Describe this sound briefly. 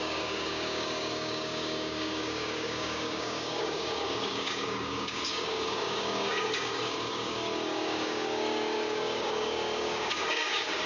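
Bharat Agritech sawdust making machine running under load, its electric motor driving the cutters that grind wood into sawdust.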